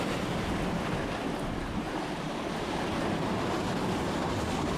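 Sea surf washing and breaking against rocks below, a steady rush of water, with wind buffeting the microphone.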